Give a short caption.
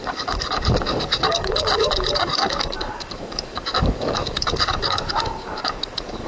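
Small screwdriver scraping carbon buildup from the armature end of a Johnson 90 hp outboard's electric starter motor, in four or five bouts of scratching.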